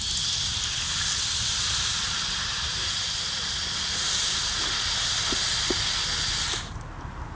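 Garden hose spray nozzle hissing steadily as a shower of water falls onto grass, stopping abruptly near the end.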